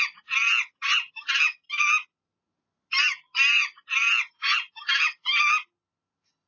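A monkey's high-pitched screeching calls in quick runs, about two a second: six in a row, a short pause, six more, then one last call near the end.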